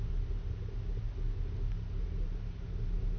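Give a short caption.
Steady low rumble with a faint even hum, heard inside a cable car cabin as it travels along its cables.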